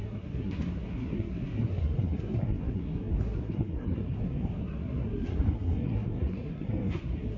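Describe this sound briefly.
Wind buffeting the microphone: a loud, uneven low rumble, with a few faint clicks.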